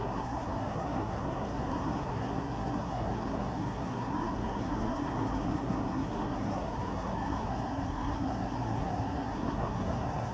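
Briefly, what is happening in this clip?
Engine of the crane lifting the hydraulic cylinder, running steadily.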